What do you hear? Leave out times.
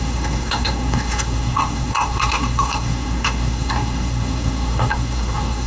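Small hand tools and parts clicking and tapping during bench work.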